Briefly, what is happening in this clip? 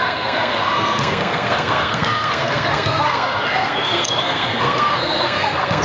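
Volleyball hall: sharp smacks of volleyballs being hit and bouncing, scattered throughout, with short high sneaker squeaks on the court floor, over constant crowd chatter echoing in a large hall.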